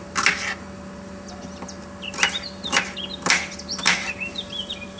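A kitchen knife knocking on a wooden cutting board while vegetables are cut: five sharp strikes, one about half a second in and four more close together in the second half. A small bird chirps in the background from about two seconds in.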